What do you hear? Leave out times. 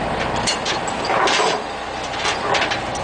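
A steady engine-like rumble, with scattered short clanks and knocks.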